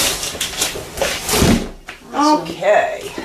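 A cardboard box being handled and set down on a hard floor, with rustling, then a thud a little under one and a half seconds in.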